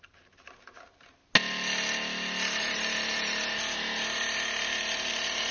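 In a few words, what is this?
disc sander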